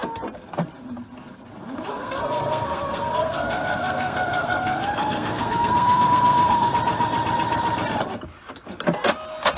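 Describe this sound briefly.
Electric sewing machine stitching a seam through two layers of cotton fabric pieces.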